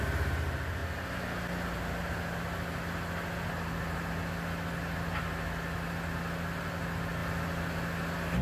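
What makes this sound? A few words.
car engine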